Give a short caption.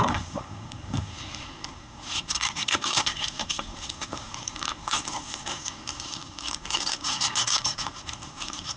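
Paper rustling and crinkling in short, irregular bursts as a printed paper cut-out is handled and bent.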